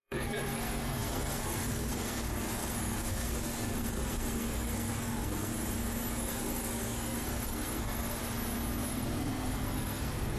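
Cummins turbo-diesel engines of a 50-foot motor yacht running hard at planing speed: a steady low drone with a constant hum, mixed with wind and rushing water. It cuts in after a moment of silence at the start.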